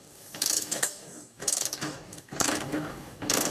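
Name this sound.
ratchet wrench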